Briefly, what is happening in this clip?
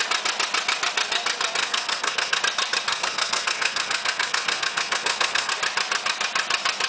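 Antique John Deere two-cylinder tractor engine working hard under load while pulling a weight-transfer sled. Its exhaust gives a rapid, even string of pops that stays steady throughout.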